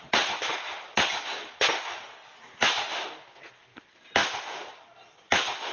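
Pistol gunshots as a shooter engages a row of targets in a practical-shooting stage: about seven shots at uneven spacing, roughly one a second, each followed by a short echo.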